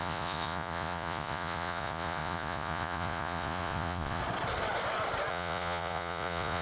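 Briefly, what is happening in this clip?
Farm tractor engine running steadily at low revs, with a fast, even beat.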